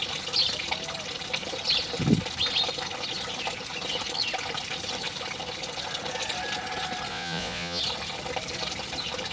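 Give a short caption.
House sparrows chirping again and again in short, quick notes over a steady rush of running water.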